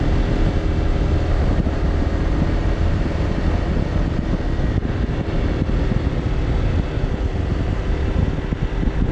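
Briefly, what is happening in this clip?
Motorbike engine running steadily at road speed, heard from the rider's seat, with a continuous rushing noise from the ride.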